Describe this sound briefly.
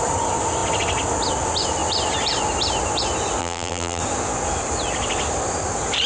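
Wild birds calling from the surrounding greenery.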